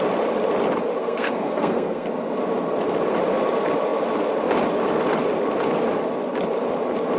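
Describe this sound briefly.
Car driving along a gravel track, heard from inside the cabin: steady tyre and road rumble with scattered clicks of gravel under the tyres and a thin steady whine.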